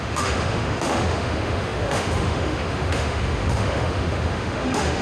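Badminton rackets striking a shuttlecock in a doubles rally: sharp cracks about once a second, six in all, over the steady background of a busy sports hall with people talking.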